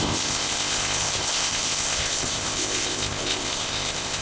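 Steady sizzling hiss of a thick New York strip steak searing in a Lodge cast iron pan inside a gas-fired Ooni Koda 16 pizza oven.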